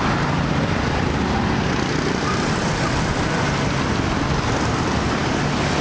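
Steady street traffic noise, an even rushing hiss of vehicles with no single engine standing out.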